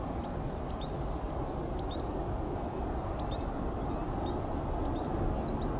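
Small birds chirping in many short, quick rising notes over a steady low rumble.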